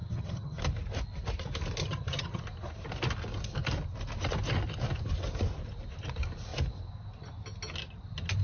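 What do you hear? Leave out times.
Metal clicks and rattles as a Honda Pilot front seat's wire frame and power lumbar support mechanism are handled and fitted back into the seat back.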